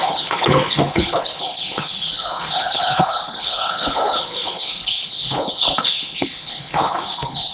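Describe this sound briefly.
Chickens clucking in the background.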